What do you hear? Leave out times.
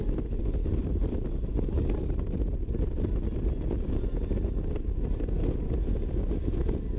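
Motorcycle cruising at highway speed, heard from a camera mounted on the bike: a steady, loud rush of wind and engine noise.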